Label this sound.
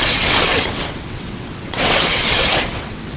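fishing reel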